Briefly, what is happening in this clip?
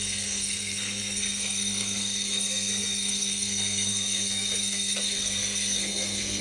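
Brake lathe running steadily, turning a brake disc on its arbor for resurfacing.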